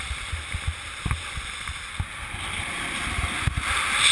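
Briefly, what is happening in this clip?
Air rushing over the camera microphone during a speed-wing flight.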